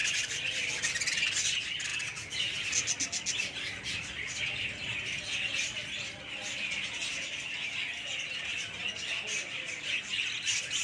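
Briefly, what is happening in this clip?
Caged pet parrots chattering and squawking without a break, a dense run of high chirps and short sharp calls.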